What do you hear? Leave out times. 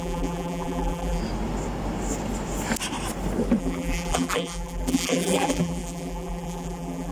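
Handling noise: scattered clicks, knocks and rubbing as the recording phone is touched and a knife and fork are moved on a ceramic plate.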